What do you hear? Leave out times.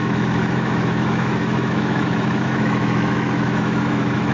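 Sonalika DI-50 RX tractor's diesel engine running steadily as the tractor drives through a flooded, muddy paddy field.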